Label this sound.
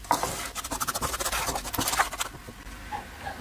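spatula stirring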